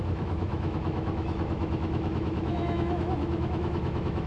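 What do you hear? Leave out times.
Steady low mechanical hum of a running motor, with a few faint clinks as rice is served from a frying pan onto a plate.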